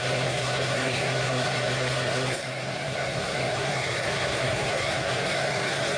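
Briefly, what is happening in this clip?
Steady whirring hum of the MakerBot Replicator 2's extruder cooling fan running.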